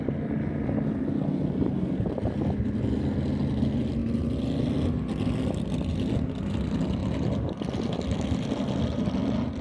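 Speedboat engine running steadily at speed on the river: a continuous low engine drone whose pitch wavers slightly.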